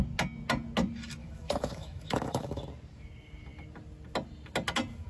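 A mallet knocks on the end of a flathead screwdriver, driving a suspension bolt that is stuck with grime. There is a quick run of sharp strikes, about four a second, in the first second, then a few more scattered knocks.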